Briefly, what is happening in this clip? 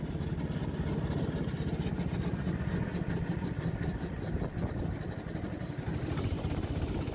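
Go-kart's small petrol engine running steadily as the kart drives around the track, with a fast, even run of firing pulses.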